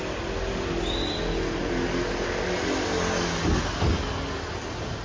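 A motor vehicle running in street traffic, with two short knocks close together about three and a half seconds in.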